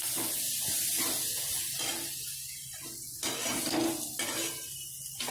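Metal spatula scraping and stirring onion, garlic and green chillies frying in oil in a steel kadhai, with a sizzle that fades away. In the second half come several sharp clinks of a spoon on the steel bowl and pan as the gram-flour batter is poured in, the loudest about three and a half seconds in.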